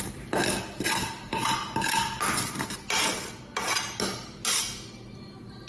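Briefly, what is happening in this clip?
A wok being knocked and scraped against a glass baking dish as cooked rice noodles are emptied into it.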